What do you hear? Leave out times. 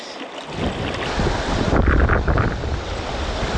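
Fast-flowing river water rushing, with wind buffeting the microphone.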